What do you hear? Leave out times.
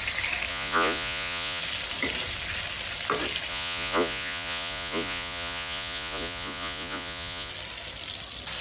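Potol (pointed gourd) slices sizzling in hot oil in a metal kadai, the sizzle starting suddenly as they go into the pan.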